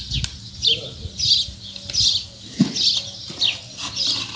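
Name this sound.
bird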